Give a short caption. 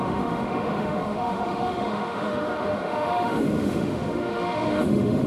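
Double-stack intermodal freight cars rolling past, with a steady wheel-on-rail rumble and clickety-clack.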